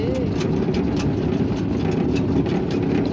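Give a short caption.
Chura (flattened rice) machine running, pressing paddy in its rotating iron pan: a steady, loud mechanical rumble with dense clicking and crackling throughout.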